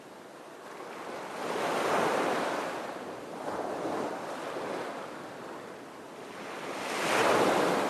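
Ocean surf: waves washing in and drawing back, a hiss that swells and fades slowly, loudest twice, about five seconds apart.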